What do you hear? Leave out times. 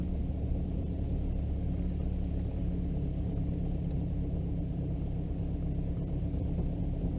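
Scottish Aviation Bulldog's four-cylinder Lycoming engine and propeller running steadily at low taxi power, heard from inside the cockpit.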